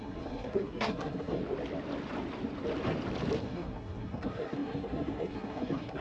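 Seawater slapping and lapping against the hull of a drifting fishing boat, with light wind on the microphone and an occasional sharper splash, the clearest about a second in.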